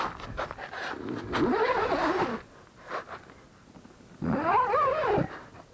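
A pet animal giving two drawn-out calls that rise and fall in pitch, about one and a half and four and a half seconds in, with a short fainter one after. Rustling of clothing comes close by near the start.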